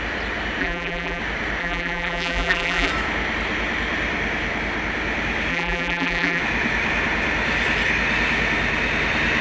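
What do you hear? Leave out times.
Class 56 diesel-electric locomotive with a 16-cylinder Ruston-Paxman engine working under power as it hauls loaded coal hoppers, growing steadily louder as it comes closer. High-pitched wheel squeal from the curve rides over it.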